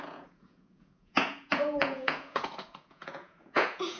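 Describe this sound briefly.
Ping pong ball bouncing on a hard wooden tabletop.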